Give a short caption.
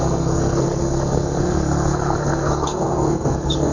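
Small motorcycle engine running under way, loud and steady.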